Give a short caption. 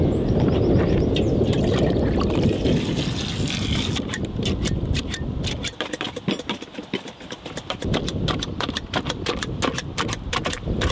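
Perforated metal masher pounding peeled bananas in a large aluminium pot.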